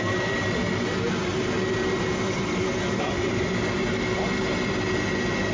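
Live-fire steam boiler rig running with a steady rushing noise, a faint high steady tone above it.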